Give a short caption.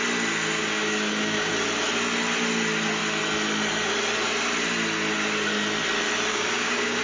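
Hoover Lightweight 1340 upright vacuum cleaner running on carpet.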